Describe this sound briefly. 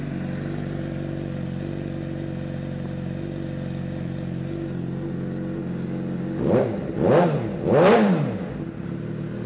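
2006 Suzuki GSX-R600's inline-four engine, fitted with an aftermarket M4 exhaust, idling steadily.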